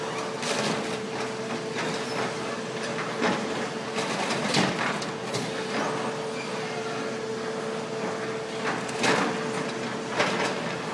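Demolition excavators working: a steady engine drone with a level hum, broken by irregular sharp clanks and crashes of rubble and steel, the loudest about four seconds in.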